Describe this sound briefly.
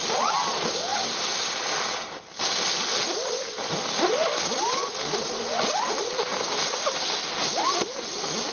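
Ten packs of Lesli Creepers ground spinners going off together.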